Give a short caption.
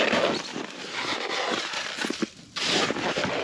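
Snow shovel crunching and scraping into hard-packed snow in two rough bouts.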